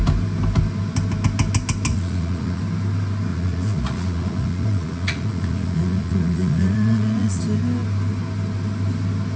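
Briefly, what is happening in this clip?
Minced pork and vegetables frying in a stainless steel pan, with a steady low hum throughout.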